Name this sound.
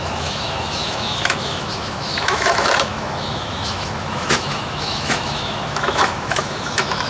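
hand tools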